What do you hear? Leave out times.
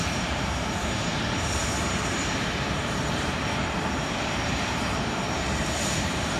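Jet engines at taxi idle: a steady rush with a thin, high whine from a Boeing 737-700 airliner and a small business jet waiting nearby.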